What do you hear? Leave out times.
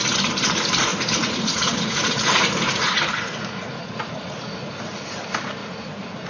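Cookworks espresso machine's steam wand frothing milk in a mug.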